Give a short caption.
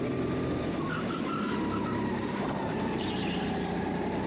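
Go-kart running hard on a race lap.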